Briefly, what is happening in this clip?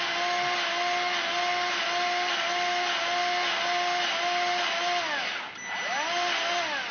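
Motor-driven grease gun running in three runs, a long one, a brief burst and a longer one, each spinning up and winding down, pumping grease into the upper and lower ball joint grease fittings of a rebuilt front end. Its steady motor whine pulses slightly with the pump strokes.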